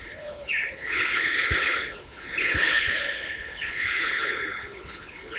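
Handheld metal-detecting pinpointer giving about four buzzing alerts, each roughly a second long, several starting with a brief rising sweep. It is signalling metal close to its tip as it is swept over the loosened soil to locate the buried target.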